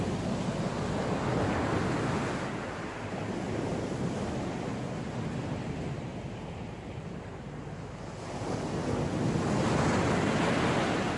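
Sea surf washing onto the beach in a steady rush, with one wave swelling louder about nine and a half seconds in.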